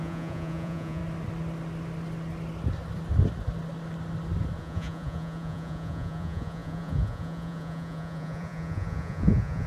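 2014 Ford Mustang's 3.7-litre V6 idling steadily, a constant low hum. Two dull thumps stand out, one about three seconds in and one near the end.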